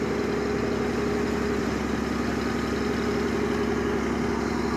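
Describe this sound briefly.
Passenger ferry's engine running steadily under way, a constant hum over an even rushing noise of water and air along the boat.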